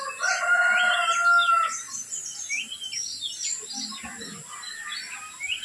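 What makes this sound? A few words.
bird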